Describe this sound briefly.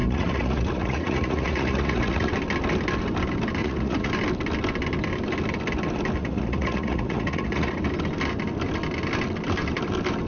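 Electric mobility scooter running along a cracked asphalt road: a steady motor whir and tyre noise, with frequent small clicks and rattles.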